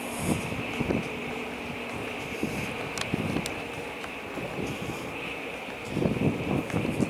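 Wind buffeting the microphone on the open upper deck of a cruise ship moving slowly, with a steady high whine underneath. The wind noise grows louder about five and a half seconds in.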